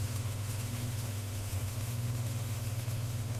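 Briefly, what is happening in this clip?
Poha with peanuts frying in a non-stick pan, sizzling steadily.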